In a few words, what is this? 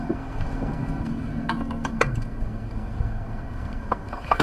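bike lock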